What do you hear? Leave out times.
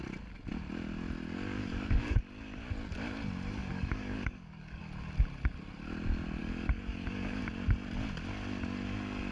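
A 2010 Yamaha YZ250F's 250 cc four-stroke single-cylinder engine on a trail ride, revving up and dropping back over and over as the throttle is opened and shut through the gears. Short knocks and rattles from the bike running over rough ground come through the whole time.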